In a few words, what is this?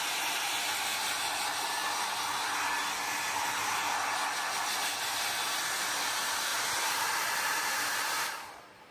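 hair dryer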